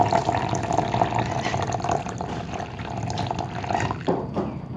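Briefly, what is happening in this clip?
Water poured steadily from a plastic bottle into a small box coated with homemade cement-mortar waterproofing, splashing and bubbling as it fills.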